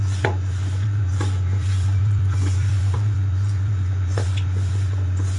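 Hand kneading and rubbing a dry, crumbly naan khatai dough of flour and ghee in a stainless steel bowl, with soft scrapes and light clicks of the fingers against the bowl about once a second. Under it runs a steady low hum, the loudest sound throughout.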